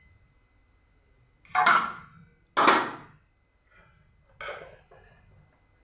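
Steel kitchenware being handled by a griddle: two sharp clatters about a second apart, and a fainter one a couple of seconds later.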